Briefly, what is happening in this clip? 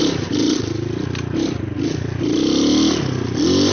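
2019 Xmotos 250cc single-cylinder dirt bike engine running under way, revving up and down again and again as the throttle is opened and closed.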